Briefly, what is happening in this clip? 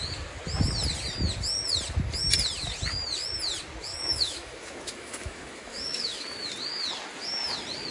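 A small songbird repeating short, high, arched chirps in twos and threes. Under it, low rumble and a few dull thumps.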